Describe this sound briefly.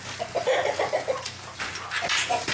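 Domestic chickens clucking inside a henhouse.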